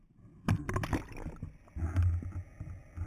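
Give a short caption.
Action camera in its waterproof housing: clicks and knocks as it is handled at the boat rail.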